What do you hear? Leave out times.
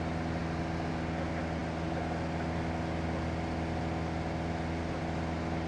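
Light touring aircraft's engine and propeller droning steadily in flight, heard from inside the cabin, with no change in power.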